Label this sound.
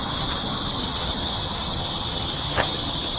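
cicada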